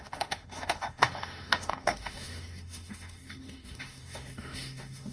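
Light, irregular clicks and taps of a plastic paint dropper bottle being handled and set down on a desk for about two seconds, then only a faint low hum.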